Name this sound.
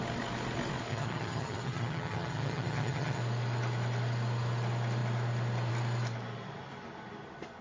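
milling machine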